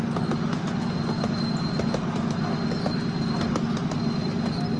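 Small engine of a ride-on miniature railway locomotive running steadily as the train rolls along, with the wheels clicking over the rail joints.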